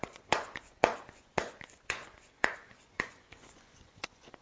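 Bajra (pearl millet) rotla dough being patted flat between the palms by hand: a steady run of soft slaps, about two a second.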